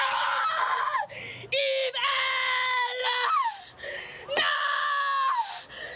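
A woman shrieking in three long, high-pitched screams. Each scream trails off with a falling pitch.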